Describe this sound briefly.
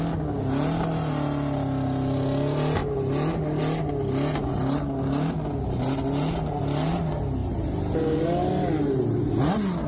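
Ford Cosworth DFV V8 of a classic McLaren Formula 1 car running at a fast idle, its revs rising and falling in repeated throttle blips.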